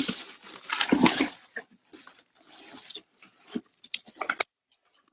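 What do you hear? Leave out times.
Hands stirring through a plastic tub of paper and card offcuts.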